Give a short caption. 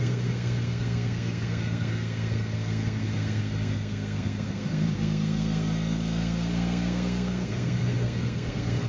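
Motorcycle engine running at a steady cruise of about 4,000 rpm, its pitch shifting a little a few times, over a steady rush of noise.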